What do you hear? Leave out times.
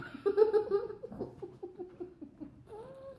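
Laughter in three bouts.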